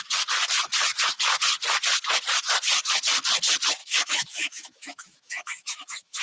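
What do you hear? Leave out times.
A cloth rubbed briskly back and forth over a painted canvas panel, rubbing back the water-soluble colour. A few scattered strokes come first.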